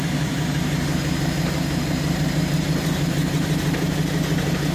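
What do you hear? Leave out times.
Truck engine running steadily, heard from inside the cab.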